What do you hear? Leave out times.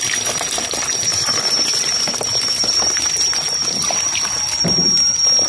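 Water bubbling and trickling in plastic basins of aerated water, with scattered light taps and splashes, over a steady high whine.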